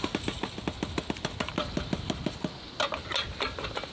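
Irregular light clicks and taps from a metal camp coffee percolator as ground coffee is poured into its basket and the basket's perforated lid is fitted. There are a few sharper metal clinks near the middle and right at the end.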